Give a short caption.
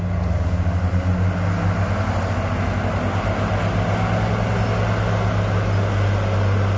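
Heavy diesel engines of a Komatsu D58P bulldozer and dump trucks running steadily under load as the dozer pushes soil.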